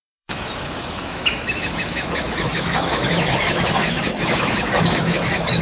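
Great spotted woodpecker nestlings calling from the nest hole: a rapid, high-pitched run of repeated calls, several a second, starting about one and a half seconds in, with other birdsong behind.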